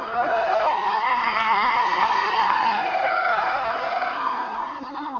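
Battery-powered toy car's small electric motor whining as it drives up a slope, the pitch wavering up and down under load.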